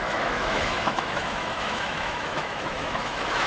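City road traffic: a motor vehicle passing close by, its noise swelling to a peak near the end.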